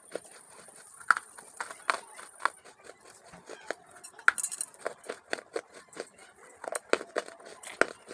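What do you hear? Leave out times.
Close-miked crunching of dry red clay chunks being bitten and chewed: a quick, irregular run of sharp crunches and crackles.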